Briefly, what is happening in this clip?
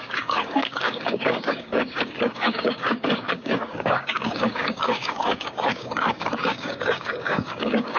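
Close-miked chewing of spicy braised octopus.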